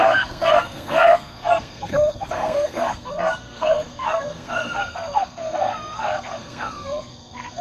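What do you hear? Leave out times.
A pack of hounds, young puppies among them, baying and yelping in a fast, overlapping chorus while running a rabbit's trail.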